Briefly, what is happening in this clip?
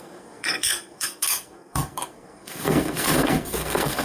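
Plastic packaging being crinkled and torn open by hand, in repeated bursts of rustling.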